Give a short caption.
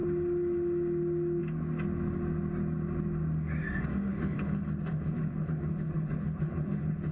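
Combine harvester running close up, heard at its header.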